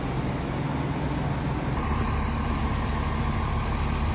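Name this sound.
train engine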